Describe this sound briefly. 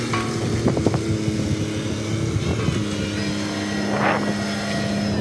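Kubota compact tractor's diesel engine running steadily at a constant speed as it drives.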